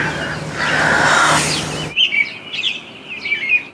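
A soft rushing hiss that swells and then cuts off suddenly about two seconds in, followed by faint birds chirping in short repeated calls.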